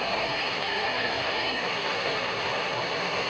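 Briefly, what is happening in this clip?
Handheld gas torch burning with a loud, steady hiss as a copper refrigerant pipe joint is brazed to seal a leak.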